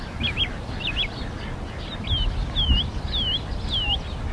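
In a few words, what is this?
bird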